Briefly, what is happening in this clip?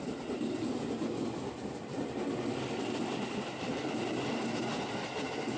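JR West 207 series electric train running past close by, its wheels rumbling on the rails.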